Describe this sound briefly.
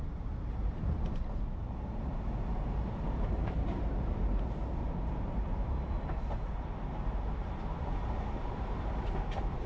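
Steady low road and tyre rumble of a car driving at speed, heard from inside the cabin.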